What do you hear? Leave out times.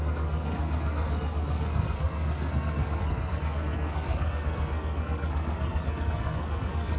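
Ingersoll Rand SD-110D road roller's diesel engine running steadily as the machine drives.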